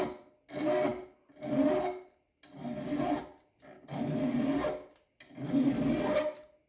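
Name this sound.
hand file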